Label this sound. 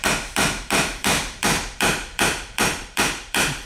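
hammer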